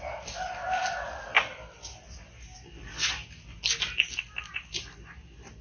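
A rooster crows once, faintly, about half a second in, a single held call lasting about a second. Soft clicks and rustles follow.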